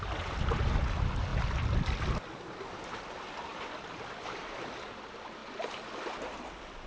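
Wind buffeting the microphone over the rush of sea water and waves along a sailboat's hull. About two and a half seconds in, the wind rumble cuts off suddenly, leaving a quieter, steady hiss of water.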